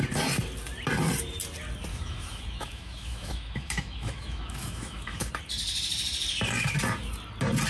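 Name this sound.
birds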